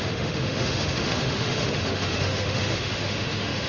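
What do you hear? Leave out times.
Mercedes-Benz LO 814 bus's diesel engine running as the bus moves off slowly over a cobblestone street, heard from the driver's seat.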